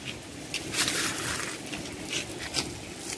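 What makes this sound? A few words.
rustling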